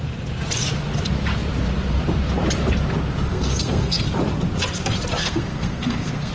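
Steady low rumble of a motor vehicle, with scattered short clicks and knocks over it.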